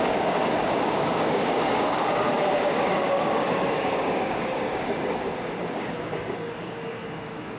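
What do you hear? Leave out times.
Seoul Subway Line 2 electric train running past close by on the track, with a steady whining tone over the rumble of the wheels.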